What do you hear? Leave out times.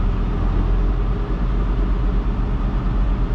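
Steady engine drone and road noise heard from inside a truck cab cruising at highway speed.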